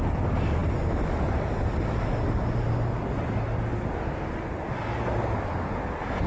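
Steady low rumble of wind on the microphone of a bicycle-mounted camera while riding, mixed with the hiss of street traffic on a busy road alongside.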